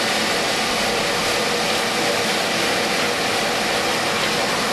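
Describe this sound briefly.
A Road Twister 2000 concrete fine-milling machine running steadily, its engine and milling head working the concrete pavement.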